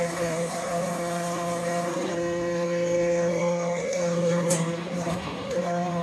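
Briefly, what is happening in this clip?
Hydraulic metal-chip briquetting press running: a steady hum from its hydraulic pump with several fixed tones, broken by scattered metallic clanks as pressed briquettes are pushed out.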